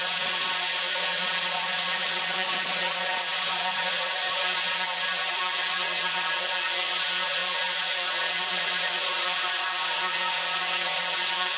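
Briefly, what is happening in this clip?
T-Motor U13 100kV brushless motor spinning a 29-inch three-blade carbon propeller at full throttle: a loud, dead-steady buzzing drone with a stack of even overtones and a rush of air.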